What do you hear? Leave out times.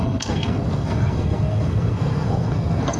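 Scattered metal clicks and knocks as a gloved hand works at a refrigerator compressor's copper tubing, over a steady low rumble.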